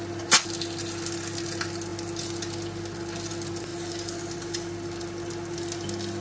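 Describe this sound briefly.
Induction hob humming steadily while eggs fry in a pan, with a faint sizzle and a few light clicks of utensils.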